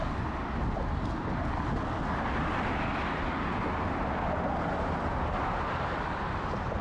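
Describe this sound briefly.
Road traffic on a wet road.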